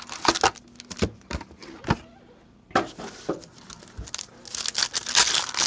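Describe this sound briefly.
Foil-wrapped 2013-14 Panini Prizm hockey card packs crinkling as they are handled and pulled from the cardboard blaster box, with scattered clicks of cardboard and fingers.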